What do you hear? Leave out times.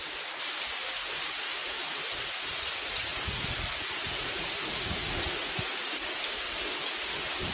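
Steady rain falling: an even hiss with scattered single drops ticking sharply now and then.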